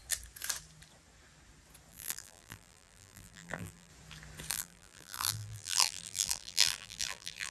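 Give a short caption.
A Bichon Frise biting and crunching pieces of raw napa cabbage, a run of crisp irregular crunches and chewing.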